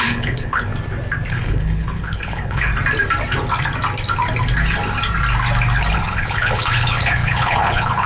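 Thin tapioca-starch batter trickling and dripping through a plastic sieve into a metal wok, with light scraping of a spoon working the batter through the sieve.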